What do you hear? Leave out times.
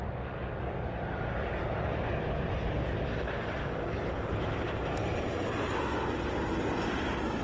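Jet engines of a Ryanair Boeing 737 on final approach: a steady rush over a low hum, with the pitch falling slightly as it passes.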